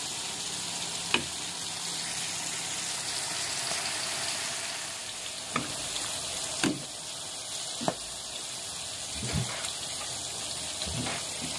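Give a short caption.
A metal ladle scooping soup from an aluminium pot and pouring it into a bowl: liquid splashing, with scattered sharp clinks of the ladle against the pot and bowl, over a steady hiss.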